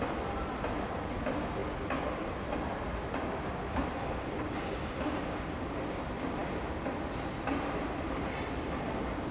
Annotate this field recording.
sound walk in metro station baixa / chiado, from ground to street level. binaural, use headphones